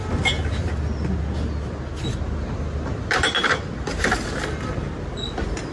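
Ceramic mugs and cups clinking and knocking together as they are handled on a kitchen shelf. The loudest run of clinks comes about three and a half seconds in, with another a moment later. A low hum underneath fades out partway through.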